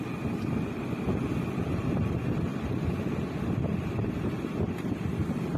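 Wind buffeting the microphone on a moving two-wheeler, a gusty rumble mixed with the ride's engine and road noise.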